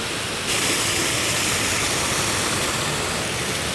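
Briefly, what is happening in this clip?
Rushing water of a woodland beck and its small waterfalls, a steady hiss.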